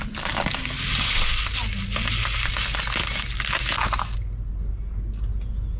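Paper bag of sesame seeds crinkling and rustling as the seeds are shaken out onto a plate, a dense crackle for about four seconds that then stops, leaving only a few faint ticks.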